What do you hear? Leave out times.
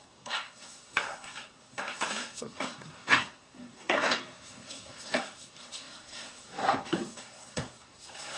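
Irregular metallic clinks and knocks of confirmat screws and hex keys against particleboard furniture panels, with short scraping sounds, as flat-pack desk shelves are handled and screwed together.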